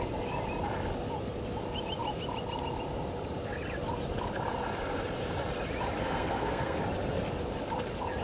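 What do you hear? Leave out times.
Waterhole night chorus: frogs calling in short repeated notes over a steady, fast-pulsing high insect trill.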